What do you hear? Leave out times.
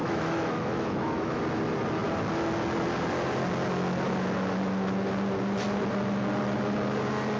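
Race car engine heard from inside the stripped, roll-caged cabin, running hard through a lap. Its note climbs slowly on long pulls, and several times it drops sharply and quickly climbs back as the car slows and picks up again.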